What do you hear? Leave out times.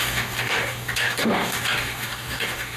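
Small cosmetics package being worked open by hand: a few scattered sharp clicks and crinkles as the packaging resists, over a low steady hum.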